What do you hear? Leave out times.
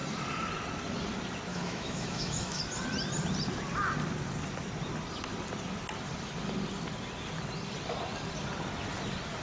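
Outdoor ambience with a steady low murmur, small birds chirping in two short twittering runs, and three sharp clicks, the loudest sounds.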